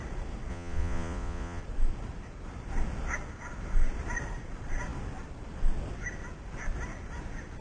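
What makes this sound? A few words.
footsteps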